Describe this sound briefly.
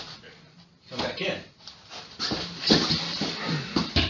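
Two men grappling in a knife-defence drill: short wordless grunts, gasps and whimper-like vocal noises come in broken bursts with scuffling between them.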